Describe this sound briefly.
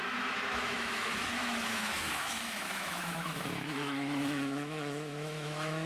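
Rally car engine at high revs passing at speed.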